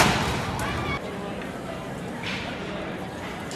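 Two sharp blows of hand tools striking a building's glass-and-metal entrance doors, in quick succession at the very start, followed by voices and street noise.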